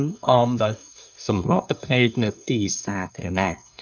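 A man narrating in Khmer, over a faint steady high-pitched whine.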